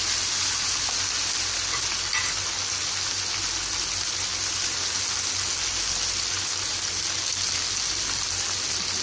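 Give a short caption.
Boneless beef pieces in masala sizzling steadily in oil over a high flame in a non-stick wok, dry-frying (bhuna) now the yogurt's liquid has cooked off.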